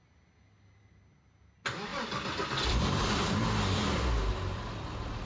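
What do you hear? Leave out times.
A sharp knock and a few small clicks.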